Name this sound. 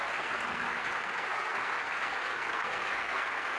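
applause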